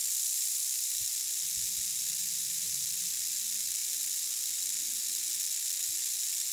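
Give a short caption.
Timber rattlesnake rattling its tail in a steady, high, dry buzz, the defensive warning of a snake lying coiled.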